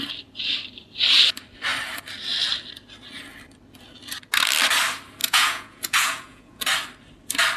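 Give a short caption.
Small magnetic balls clicking as they snap together.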